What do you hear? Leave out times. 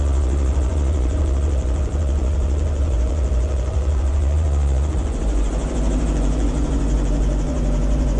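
Robinson R22 helicopter running on the ground, heard from inside the cockpit.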